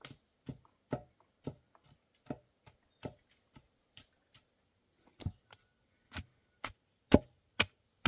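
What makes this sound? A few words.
knife chopping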